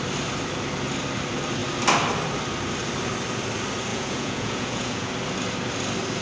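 Forklift engine running steadily at idle, with a single sharp knock about two seconds in.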